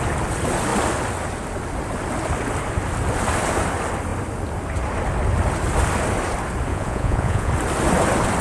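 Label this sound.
ocean waves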